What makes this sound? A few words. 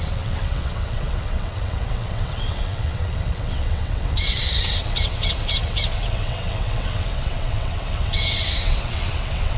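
owl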